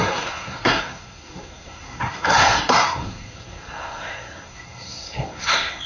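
Household clatter: a few short knocks and bumps from things being handled, the loudest about two and a half seconds in.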